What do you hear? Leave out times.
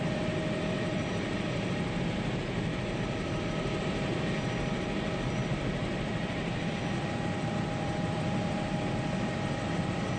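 Helicopter in flight heard from inside the cabin: a loud, steady drone of engine and rotor, with a few faint steady whining tones over it.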